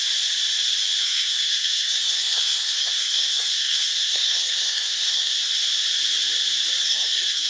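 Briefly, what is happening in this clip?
Steady, high-pitched drone of an insect chorus, unchanging throughout.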